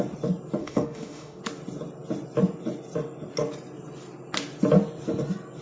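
A rolling pin rolling out stiff dough on a marble board, making soft, irregular knocks and clicks several times a second, with a few sharper clicks.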